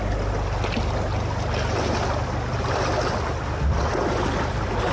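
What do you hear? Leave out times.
Flood-swollen river water flowing steadily.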